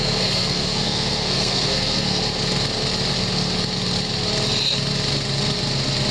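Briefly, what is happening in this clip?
Side-by-side UTV's engine running steadily at trail speed, heard from the driver's seat.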